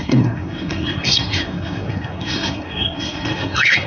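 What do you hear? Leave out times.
Cockatiels calling in an aviary.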